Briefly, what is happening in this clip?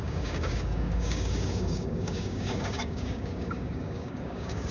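Light scraping and rubbing of a 3/8-inch ratchet and extension being worked onto the serpentine belt tensioner and levered, with a few faint ticks over a steady low rumble.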